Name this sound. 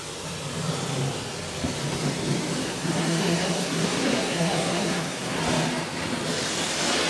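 tape peeling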